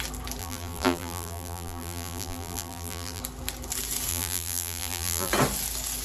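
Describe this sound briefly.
Manganji peppers sizzling in sesame oil in a hot steel frying pan, with chopsticks clicking against the pan as they are stirred.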